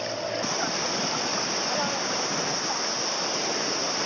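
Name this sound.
sea waves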